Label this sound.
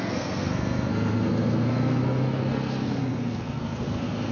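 truck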